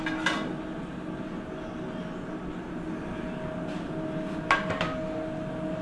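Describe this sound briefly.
Busy kitchen sounds: a steady hum of kitchen equipment with scattered clinks and knocks of metal pans and utensils.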